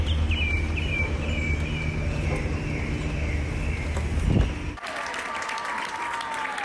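A steady low outdoor rumble with faint high chirping and a brief thump. About four and a half seconds in it cuts abruptly to a crowd applauding, with a falling whistle-like call.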